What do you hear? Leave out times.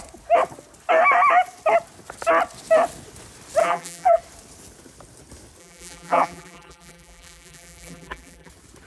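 Beagles giving short, high yelping barks in quick clusters while hunting through brush for a shot rabbit that crawled off.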